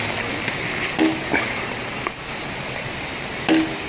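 Two sharp snaps against a sawn wooden plank, about two and a half seconds apart, each with a short low ring. Insects trill faintly and steadily behind them.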